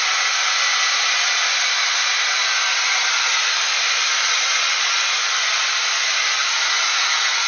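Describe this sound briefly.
Handheld electric hair dryer running steadily, its fan blowing a constant airy rush with a faint motor whine.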